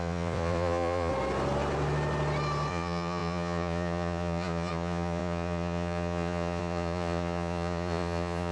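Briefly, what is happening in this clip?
A passenger boat's engine running with a steady low drone.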